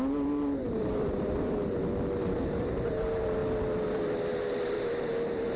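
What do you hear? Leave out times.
Gas Gas 250 dirt bike engine heard close up from the rider's helmet, revving up and down repeatedly through throttle and gear changes, with longer stretches held at fairly steady revs.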